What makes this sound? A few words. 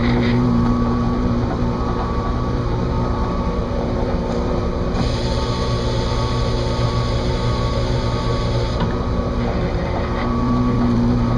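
drill press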